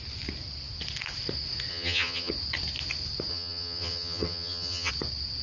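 Footsteps on a trail, soft irregular steps and small clicks, over a steady high-pitched insect trill.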